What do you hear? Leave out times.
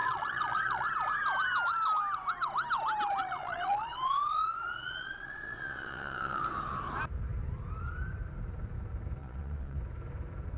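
Sirens of several emergency vehicles, including a fire department ambulance, wailing and yelping over one another, their pitch sweeping up and down.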